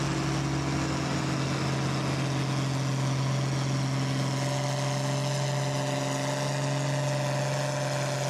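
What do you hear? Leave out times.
John Deere 4020's six-cylinder engine running hard under load while pulling a weight-transfer sled.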